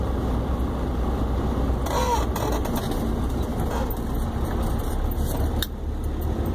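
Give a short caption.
Semi truck's diesel engine running, heard from inside the cab as a steady low drone.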